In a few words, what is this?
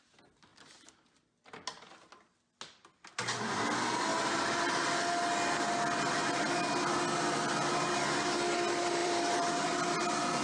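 vacuum cleaner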